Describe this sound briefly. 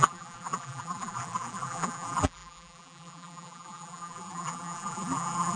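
A motor vehicle's engine running as it drives along a muddy dirt track, with road and wind noise.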